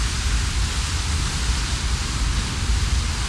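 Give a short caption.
Water rushing and churning along the hull of a car ferry under way, with wind blowing on the microphone: a loud, steady rush over a deep rumble.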